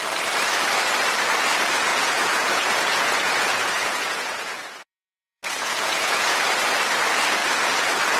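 Audience applause in two stretches of about five seconds each, each swelling and then fading out, with a brief silence between them about halfway through.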